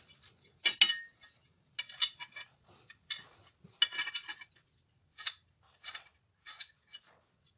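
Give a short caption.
Steel block and machinist's square clinking and tapping against the steel jaws of a lathe chuck while the block is set up in the chuck.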